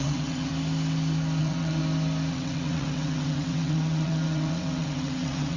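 A 2012 Haas VF-2 CNC vertical mill running with coolant flowing. Its steady machine hum is joined by a second, lower steady tone a moment in, over the even hiss of coolant spray.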